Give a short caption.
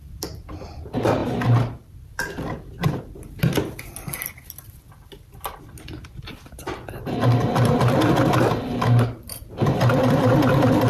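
Janome HD9 sewing machine stitching a seam in stop-start runs.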